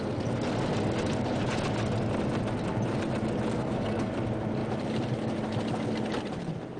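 Isuzu Giga dump truck's 380 PS diesel engine running steadily under way, heard from inside the cab, with frequent rattles and knocks from the cab over a rough dirt track. About six and a half seconds in, the engine drone drops away and gets quieter.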